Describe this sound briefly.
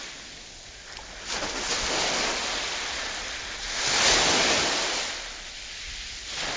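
Sea waves washing onto a beach.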